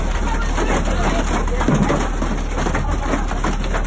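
Heavy hail and rain pelting down: a dense, steady patter of many small impacts.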